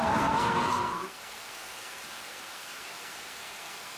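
A falling high tone over a low rumble ends a little over a second in, leaving a steady faint hiss of white-noise static.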